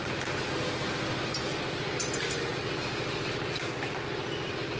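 A few scattered light clicks and clinks as a knife and plastic plates are handled on a tabletop, over a steady low hum.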